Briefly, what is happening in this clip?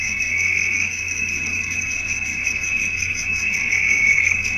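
Crickets chirping in a steady high trill.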